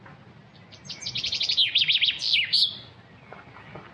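A songbird singing one fast phrase of quick, high, up-and-down notes, starting about a second in and lasting around two seconds.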